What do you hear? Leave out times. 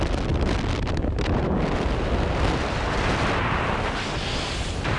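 Freefall airflow blasting across a skydiver's camera microphone.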